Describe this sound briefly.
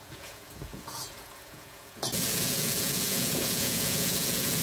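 Pork cubes sizzling hard in olive oil in a stainless-steel pot over high heat, stirred with a silicone spatula, as the juice the meat releases boils off and the meat starts to brown.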